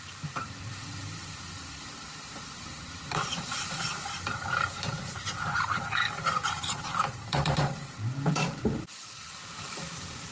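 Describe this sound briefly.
Curry sizzling in a pan as it is stirred, with the spoon knocking against the pan now and then.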